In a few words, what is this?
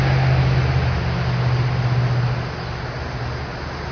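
engine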